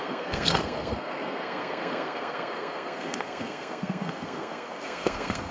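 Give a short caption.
Shallow river water running over rocks, a steady rushing.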